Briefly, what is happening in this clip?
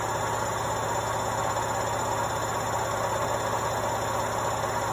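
Indesit front-loading washing machine on its spin cycle at full speed.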